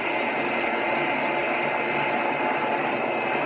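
A large pet grooming dryer running steadily through its hose: rushing air with a steady motor whine, blowing the bulk water out of a wet dog's thick double coat.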